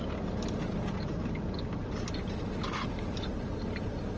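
A steady low car-cabin hum with close-up chewing and soft mouth clicks from someone eating a sub sandwich, and a brief rustle a little after two and a half seconds in.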